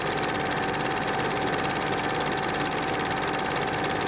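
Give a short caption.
8mm cine projector running: a steady mechanical whir with a constant hum throughout.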